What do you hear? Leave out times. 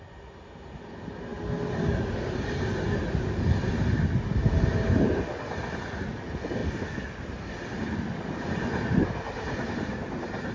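A train passing on the main line.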